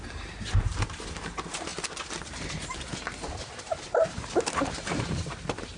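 Puppies making short, high yips and little growls while one chews on a wooden stick, with scattered clicks and scuffles and a thump about half a second in.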